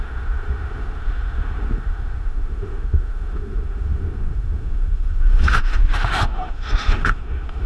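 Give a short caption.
Wind rumbling on the microphone while flying under an open parachute canopy.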